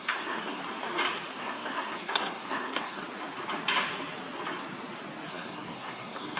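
A steady, high-pitched insect chorus. A few brief scraping rustles and one sharp click about two seconds in sound over it.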